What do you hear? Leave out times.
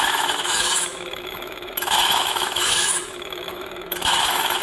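Automatic band saw blade sharpener's abrasive grinding wheel grinding the steel teeth of a sawmill band saw blade, one tooth at a time.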